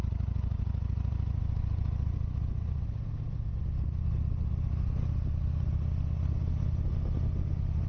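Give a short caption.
Motorcycle engine running steadily under way.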